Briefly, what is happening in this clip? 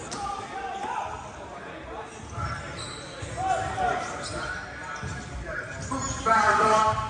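Basketballs bouncing on a hardwood gym floor in a steady string of short knocks during a game, with players and spectators shouting and talking at intervals, in a large gym hall.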